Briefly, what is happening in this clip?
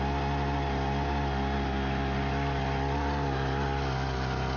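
Outboard motor running steadily, driving an inflatable boat along. Its hum stays even.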